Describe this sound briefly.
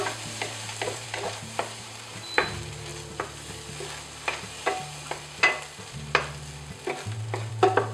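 Salted egg yolk paste sizzling in a nonstick frying pan as a wooden spatula stirs and presses it.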